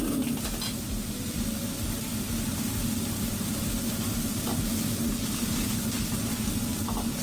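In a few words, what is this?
wok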